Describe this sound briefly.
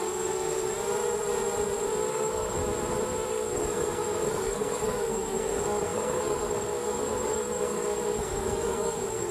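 ZMR250 mini quadcopter's brushless motors and propellers whining in flight, heard from the onboard camera, the pitch wavering up and down as the throttle changes. A thin steady high-pitched tone runs underneath.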